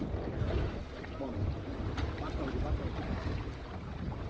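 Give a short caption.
Wind buffeting the microphone and water rushing and slapping along the hull of a small sailboat under way. There are short splashes now and then over a steady low rumble.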